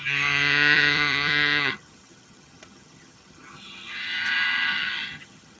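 Cattle mooing: two long moos, each lasting a little under two seconds, the second quieter than the first.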